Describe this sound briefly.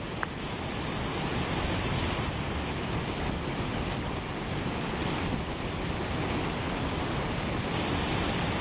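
Steady rush of a waterfall, an even wash of falling water.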